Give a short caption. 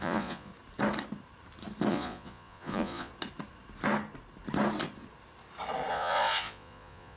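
Kitchen knife chopping a green hot chili pepper on a plastic cutting board.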